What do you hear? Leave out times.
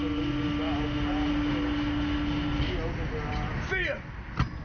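Riders on a slingshot reverse-bungee ride screaming as they are launched into the air: two long held screams.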